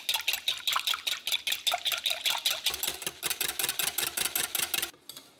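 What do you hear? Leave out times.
Wire balloon whisk beating whipping cream in a glass bowl by hand.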